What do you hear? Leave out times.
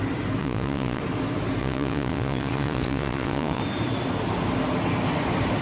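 Alstom NS-04 metro train approaching through the tunnel into the station: a steady rumble that grows slowly louder, with a couple of faint clicks.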